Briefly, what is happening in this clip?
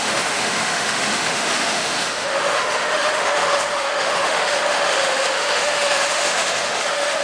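O-gauge model trains running on three-rail track: a steady mechanical whirring and rattling of the electric motors and wheels.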